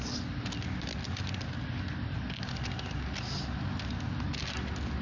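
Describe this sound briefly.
Footsteps crunching on loose stone railway ballast: irregular sharp crunches and clicks over a steady low rumble.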